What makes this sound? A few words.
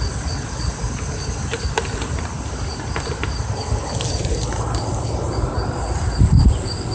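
insects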